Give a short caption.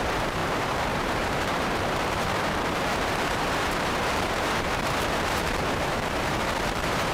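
Loud, steady wind buffeting the microphone of a camera mounted low beside a moving motorcycle's wheel, mixed with engine and road noise at speed.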